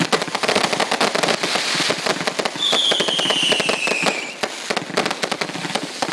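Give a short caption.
Fireworks finale barrage: a few separate bangs.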